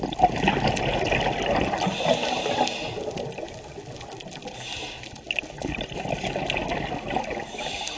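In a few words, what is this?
scuba bubbles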